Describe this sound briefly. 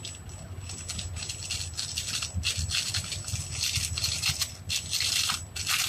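Small foil-plastic seasoning sachets being torn open and crinkled by hand, in short crackly rips.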